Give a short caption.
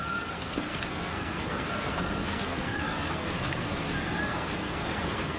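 Steady wind and water noise around a boat, with a low hum underneath.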